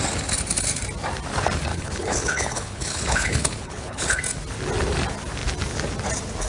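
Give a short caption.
Dressmaker's scissors snipping through folded cotton cloth in a series of short, faint cuts, shaping scallops along the strip's edge.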